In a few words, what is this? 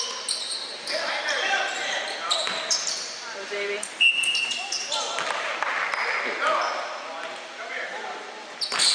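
basketball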